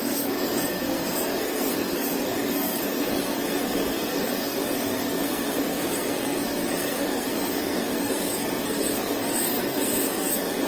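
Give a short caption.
Electric manicure drill running steadily at one constant pitch while filing old gel polish and base coat off fingernails.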